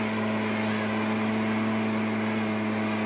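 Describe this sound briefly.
Echo leaf blower running steadily at an even engine speed, with a rush of air.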